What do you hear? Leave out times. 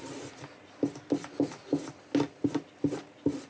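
A bar of green stropping compound rubbed hard along a buffalo-hide leather strop, loading it with compound. A few longer scraping strokes come first.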